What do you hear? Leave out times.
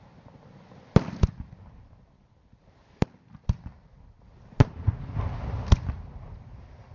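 Aerial firework shells from a Raffaele Fireworks night display bursting with sharp bangs. The bangs come singly.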